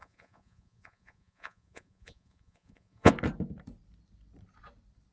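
Light clicks of a Super 8 camera's battery grip being handled, then a little past three seconds in a short clatter as AA batteries drop out onto a wooden table.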